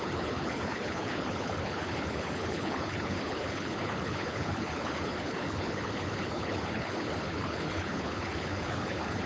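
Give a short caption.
Small garden waterfall cascading over stacked stone ledges into a pool: a steady, unbroken rush of splashing water.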